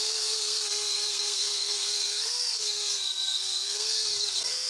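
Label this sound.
power tool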